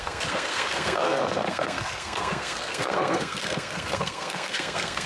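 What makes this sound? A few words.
canoe paddle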